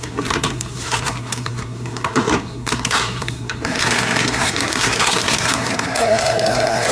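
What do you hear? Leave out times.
Plastic vacuum-seal bag crinkling and clicking as it is handled and fitted into a countertop vacuum sealer.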